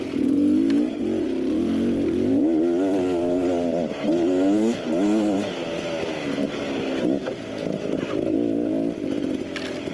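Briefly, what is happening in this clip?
Beta Xtrainer two-stroke dirt bike engine being ridden on rough trail, its pitch rising and falling constantly with the throttle. There are a few sharp knocks and some clatter.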